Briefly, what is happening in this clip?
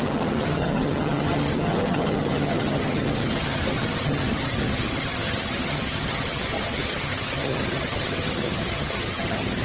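Steady rain falling during a thunderstorm.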